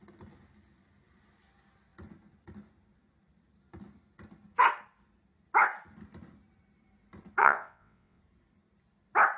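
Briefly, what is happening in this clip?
Small dog barking at fireworks on a television.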